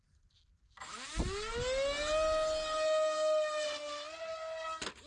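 Small FPV plane's brushless electric motor and propeller spinning up with a rising whine, then holding a steady high whine for about three seconds. Near the end there is a sharp knock and the whine stops: the heavily loaded plane has failed to fly and come down.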